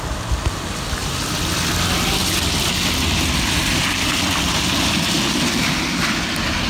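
A car passing on a wet road: tyre hiss that swells over a few seconds and fades, with a low engine rumble beneath it.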